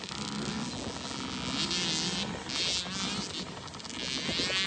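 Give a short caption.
Small 65cc two-stroke motocross bike engines racing on a dirt track. The pitch climbs and drops again and again as the riders work the throttle and shift gears.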